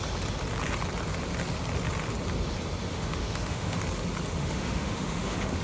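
Steady heavy rain heard from inside a car, with scattered single drops ticking on the car's body and glass.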